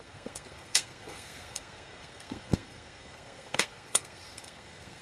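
Five short, sharp clicks and knocks of objects being handled, the first near the start, then about half a second in, about two and a half seconds in and two close together about three and a half seconds in, over a steady low hiss.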